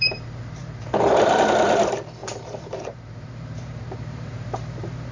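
Janome Memory Craft 5000 computerized sewing machine sewing a triple stitch in short runs, loudest for about a second early on, then a shorter run, over a steady low hum. A short beep sounds near the start and another at the end.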